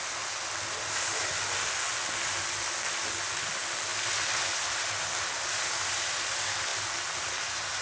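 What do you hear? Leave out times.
Steady sizzling of green chillies, shallots and green tomatoes stir-frying in oil in a non-stick wok, turned now and then with a silicone spatula, as the tomatoes' juice cooks down.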